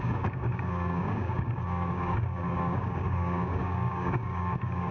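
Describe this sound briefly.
Racing powerboat's engines running hard at a steady pitch as the boat runs at speed over choppy water, with wind and water noise on the onboard microphone.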